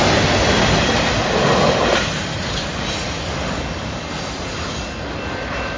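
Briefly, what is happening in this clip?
Steel wheels of double-stack intermodal well cars rolling and clattering over the rails on a curve.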